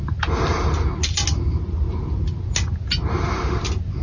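Handling of a wind spinner's plastic blades and small metal hardware: a few sharp clicks, two close together just after a second in and another near three seconds, with soft breaths between.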